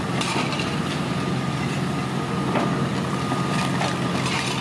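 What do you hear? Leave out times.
Long-reach demolition excavator running steadily while its crusher jaw breaks up a concrete building.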